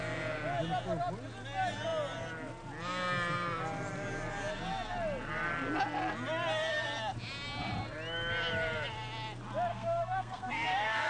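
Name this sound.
sheep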